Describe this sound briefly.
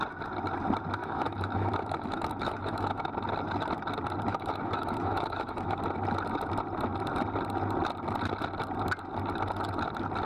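Steady rumble and rattle of a dog-drawn training rig rolling fast over a leaf-strewn forest track, mixed with wind on the microphone.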